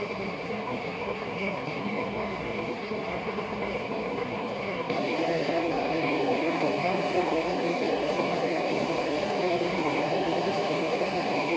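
Gas forge burner running with a steady rushing noise while a knife blade heats for hardening; it grows louder and fuller about five seconds in.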